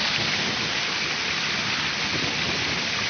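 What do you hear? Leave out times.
Water rushing down a bowl water slide, a steady hiss.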